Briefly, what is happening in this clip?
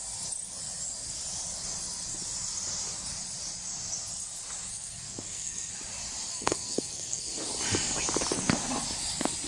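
Steady high-pitched chirring of insects.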